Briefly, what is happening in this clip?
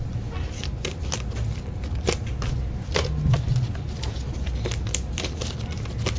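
Clear plastic card sleeves and resealable bags crinkling and rustling as trading cards are slid into them, with many small scattered clicks.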